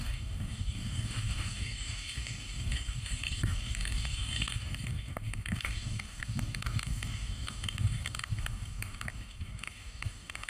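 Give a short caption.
Garden hose water spraying and splashing onto a wet concrete patio over a low rumble.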